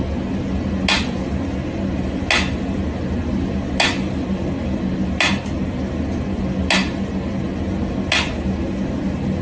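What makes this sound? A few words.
metronome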